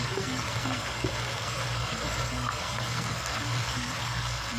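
Kitchen tap running in a steady stream, water splashing as hands are washed free of raw chicken.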